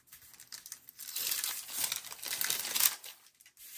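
Paper stickers and their translucent backing sheet being handled and peeled: a crinkling, rustling sound with small crisp crackles, loudest from about a second and a half to three seconds in.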